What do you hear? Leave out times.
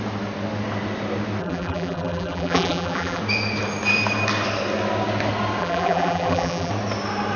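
Table tennis ball clicking sharply off bat or table.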